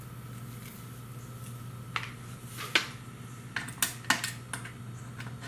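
Irregular sharp clicks and light clinks from a charging cable and its connector being unwound and handled, starting about one and a half seconds in, over a steady low hum.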